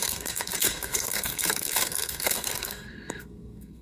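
Foil trading-card pack wrapper crinkling and tearing open in the hands, a dense crackle that stops about three seconds in.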